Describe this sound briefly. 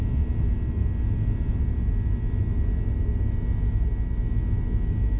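Boeing 737-800's CFM56 jet engines heard from inside the cabin over a loud, steady low rumble.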